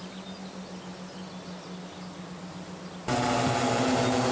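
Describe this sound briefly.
An octocopter's propellers drone in flight as a steady hum of several pitched tones.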